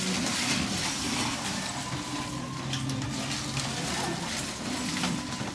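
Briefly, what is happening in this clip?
Indistinct chatter of many people in a crowded shop, with scattered small clicks and knocks.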